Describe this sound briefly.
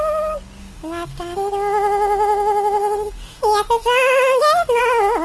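A woman's solo voice singing long held notes with a wide, even vibrato, broken by short breaths.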